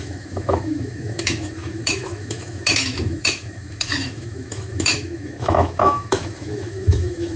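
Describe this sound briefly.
Utensil clinking and scraping against a glass mixing bowl while stirring a ricotta, cheese and meat filling.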